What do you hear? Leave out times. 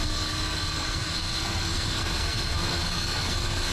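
Aprilia RS4 125's single-cylinder four-stroke engine accelerating hard through the gears: its pitch climbs in each gear and drops suddenly at each upshift, the gears lasting longer as speed builds.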